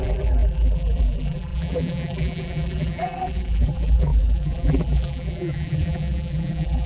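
Off-road 4x4's engine running steadily at low revs under load, with a few sharp clicks and knocks.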